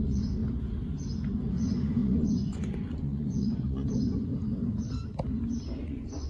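A small bird chirping over and over, short high chirps at about two a second, over a steady low background rumble.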